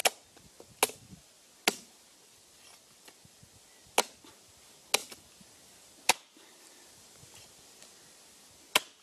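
Blunt axe chopping into a plum tree stump: about eight sharp, separate chops at uneven gaps, from a second to nearly three seconds apart.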